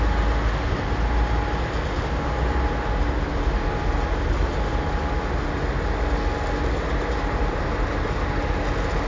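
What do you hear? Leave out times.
Heavy machinery running with a steady, loud roar and a deep rumble, a faint steady tone riding above it.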